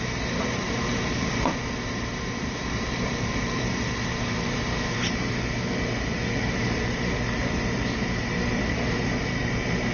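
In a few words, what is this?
vacuum pump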